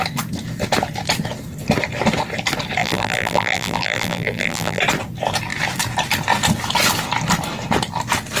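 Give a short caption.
Dog eating a soft mix of chicken leg meat, pinto beans, white rice and tendons from a plastic tub: continuous rapid wet chewing and smacking, with many sharp clicks.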